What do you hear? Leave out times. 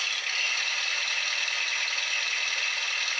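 Sound decoder of a Mehano G2000 H0 model diesel locomotive playing a running diesel engine.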